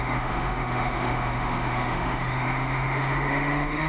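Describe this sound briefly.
On-board sound of a racing kart's two-stroke engine at race pace: the revs hold and climb along the straights and drop sharply several times as the kart brakes into corners.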